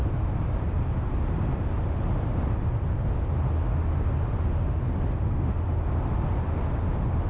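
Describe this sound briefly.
Car driving on a paved road: a steady low rumble of engine and tyres.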